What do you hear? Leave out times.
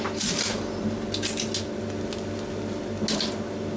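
Crisp sesame-coated crust of freshly baked simit poğaça crackling in scattered short crunches as hands tear and squeeze the soft bread, over a steady low hum.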